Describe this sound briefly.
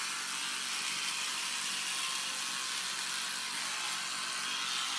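Electric toothbrush buzzing steadily as it brushes a dog's teeth.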